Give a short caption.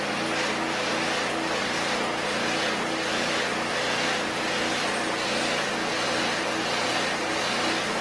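Hi Sifter tumbler screener running steadily while screening graphite powder: a continuous mechanical hum with a steady low tone over a broad hiss, with a faint regular pulse in the hiss.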